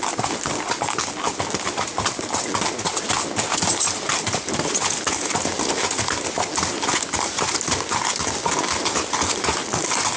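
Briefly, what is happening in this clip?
Horses' hooves clip-clopping steadily on a packed gravel trail.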